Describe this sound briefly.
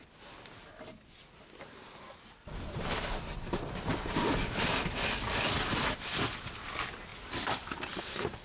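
Handling noises.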